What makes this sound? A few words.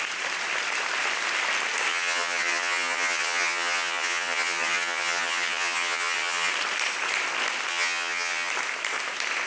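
applause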